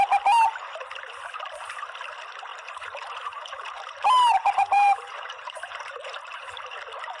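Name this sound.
zebra dove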